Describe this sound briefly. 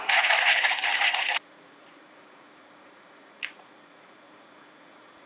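Paper and plastic packaging crinkling and tearing in short irregular snatches as an instant ramen cup is opened.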